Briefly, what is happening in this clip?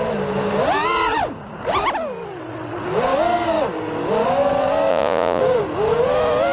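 5-inch FPV freestyle quadcopter's brushless motors and propellers whining, heard from the onboard camera, the pitch rising and falling constantly with the throttle.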